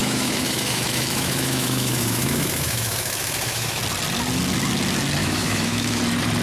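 Several demolition derby cars' engines running and revving, their pitch rising and falling, under a steady rush of noise.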